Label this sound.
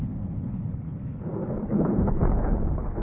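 rumble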